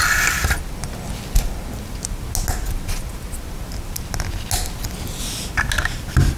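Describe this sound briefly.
LEGO plastic bricks being handled and pressed onto a model, giving irregular sharp clicks and snaps with small plastic clatters in between.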